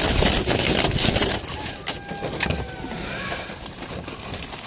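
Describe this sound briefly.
Wire-mesh bird trap and cage being handled.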